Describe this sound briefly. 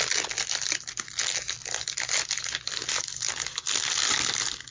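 Crinkly plastic wrapper of a Cadbury Wispa Biscuits pack being handled and pulled open by hand.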